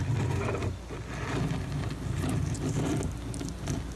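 Light scratching, rubbing and tapping of fingers handling a small sculpture close to the microphone, in short irregular bits.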